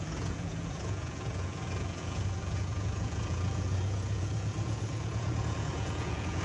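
Diesel tractor engine running steadily while driving, heard close up from the tractor itself, a low even hum over road noise. The sound cuts out briefly at the very end.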